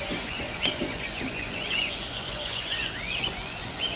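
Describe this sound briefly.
Outdoor hillside ambience.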